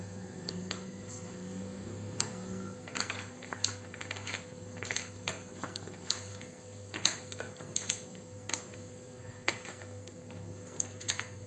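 A metal spoon stirring iced drinks in tall glasses: many light, irregular clinks and clicks of the spoon against the glass and the ice.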